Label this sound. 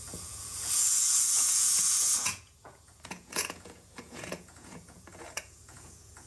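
pressure cooker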